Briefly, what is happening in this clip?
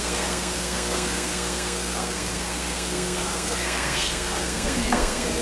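Steady electrical hum and hiss from an idle sound system, with a few faint murmurs and rustles in the room.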